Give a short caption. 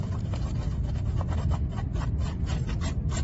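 Fingers scratching and rubbing on a squash leaf to scrape off squash bug eggs: a quick run of crisp scratching clicks over a steady low rumble.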